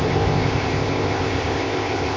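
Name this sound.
hum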